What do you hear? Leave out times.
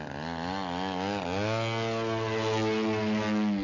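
Giant-scale radio-control aerobatic airplane's engine and propeller, the engine note sweeping up and down again and again as the throttle is worked through 3D manoeuvres.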